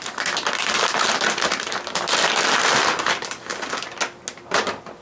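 Plastic anti-static bag crinkling and crackling as a graphics card is slid out of it, loudest about two seconds in; a couple of short rustles follow, and it goes quiet near the end.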